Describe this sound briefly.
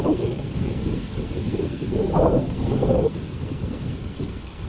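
Strong wind gusting and buffeting the microphone, a deep rushing noise that surges and fades.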